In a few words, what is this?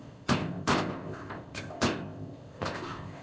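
locking clamp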